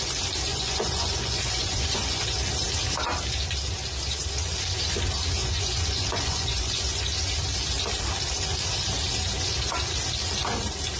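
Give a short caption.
Pork frying in hot oil in a pan, a steady sizzle.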